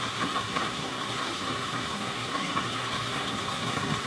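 Breville Sous Chef food processor running steadily, its blade chopping a nut-and-date crust mixture, run a little longer to bring it to a coarse, sand-like crumb.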